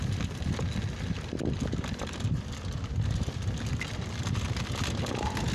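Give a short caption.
Mountainboard wheels rolling over bumpy dry grass and dirt: a steady low rumble broken by irregular thumps and knocks as the board runs over the uneven ground.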